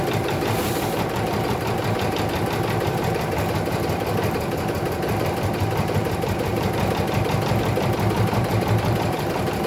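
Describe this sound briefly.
A Brother Innovis BP2150L embroidery machine stitches the placement outline for an appliqué snout. A few light clicks come first.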